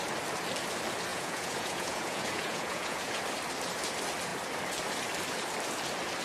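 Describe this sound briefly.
Steady rain falling, an even hiss with a few faint drop ticks scattered through it.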